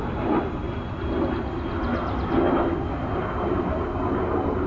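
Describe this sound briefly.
Cairn terrier puppies whimpering in short wavering whines over a steady low rumble.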